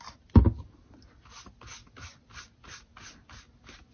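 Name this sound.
paintbrush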